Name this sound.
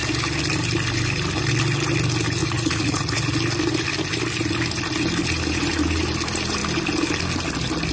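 pouring water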